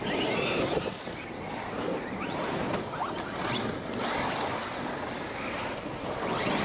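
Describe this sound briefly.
Large electric RC cars' brushless motors whining up and down in pitch as they accelerate and brake, over the noise of tyres on loose forest ground.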